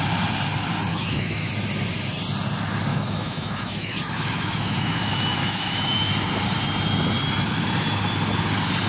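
Military helicopter running on the ground: steady, loud engine and rotor noise with a high turbine whine that slowly climbs in pitch.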